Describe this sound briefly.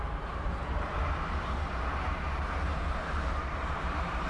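Tractor diesel engine running steadily at idle, a low constant rumble heard from inside the cab.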